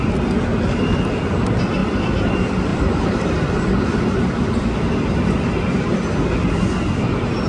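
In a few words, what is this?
siren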